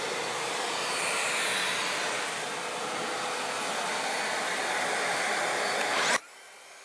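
DeWalt DCS520 60V FlexVolt cordless track saw spinning up with a rising whine, then running steadily as it is pushed along its guide rail, trimming about a blade width off a door edge. The sound cuts off suddenly near the end.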